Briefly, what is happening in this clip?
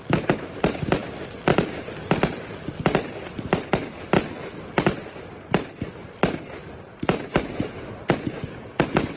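Fireworks going off in quick succession.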